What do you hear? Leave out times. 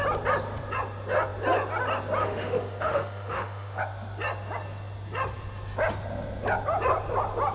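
Several dogs barking, a steady run of short overlapping barks and yips that never lets up; in the play they are set off by someone coming through the gate.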